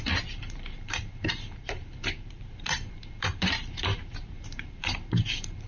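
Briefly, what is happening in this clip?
Glossy slime being squeezed and poked by fingers.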